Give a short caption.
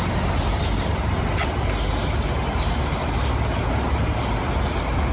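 Steady low rumble of outdoor background noise, with scattered faint clicks and taps.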